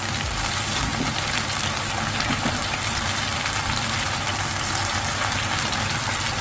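Onion pakoras in gram-flour batter deep-frying in hot oil in a saucepan: a steady crackling sizzle.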